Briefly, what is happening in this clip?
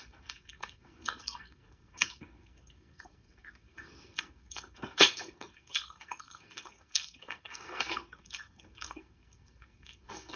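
Close-miked chewing and crunching of crispy deep-fried pork knuckle skin (crispy pata), with irregular crisp crunches and wet mouth sounds throughout.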